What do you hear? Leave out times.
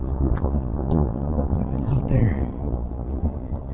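Thunder rumbling over steady rain, with a few sharp crackles.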